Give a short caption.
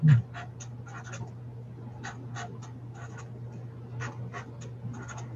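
Marker strokes scratching on a whiteboard as a chemical structure is drawn: short strokes in irregular bursts.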